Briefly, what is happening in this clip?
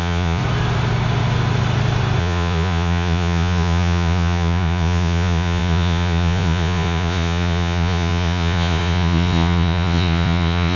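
LNER Azuma train accelerating out along the platform.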